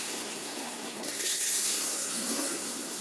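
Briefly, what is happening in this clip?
Dry split yellow dal pouring from a plastic spice dispenser into a plastic bowl.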